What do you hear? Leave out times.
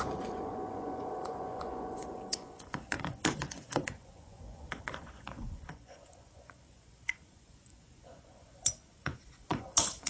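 Light clicks and taps of metal tweezers and the gold-plated watch case against plastic tubs as the case is rinsed in water.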